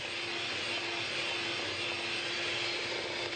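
Electric hand mixer running at a steady speed, its beaters whipping a ghee, sugar and egg-yolk paste in a stainless steel bowl. Near the end it is switched off and the motor winds down, its pitch falling.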